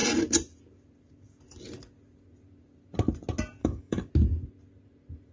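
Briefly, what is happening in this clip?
Kitchen knife chopping cucumber on a plastic cutting board: a run of sharp, irregular knife strikes on the board.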